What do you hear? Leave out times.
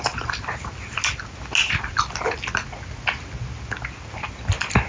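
Close-up chewing of Sour Patch Kids gummy candy: faint, irregular mouth clicks and smacks.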